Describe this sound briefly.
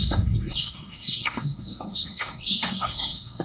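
Birds chirping in rapid, continuous runs of short high notes, mixed with wet mouth clicks and smacks of eating by hand.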